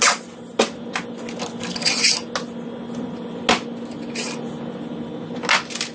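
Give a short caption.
Metal tools and parts clicking and knocking against an outboard lower unit.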